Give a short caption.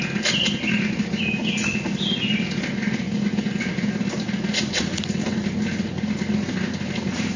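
Water from a garden hose pouring into a septic pump tank as it fills, a steady rushing splash.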